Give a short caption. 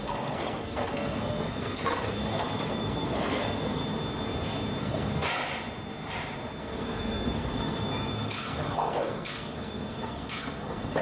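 Dishes, pots and plastic dish racks clattering and knocking against stainless-steel counters and sinks as they are handled, in sharp irregular knocks over steady background noise with a thin high whine.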